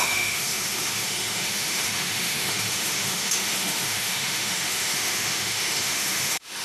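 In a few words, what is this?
frying food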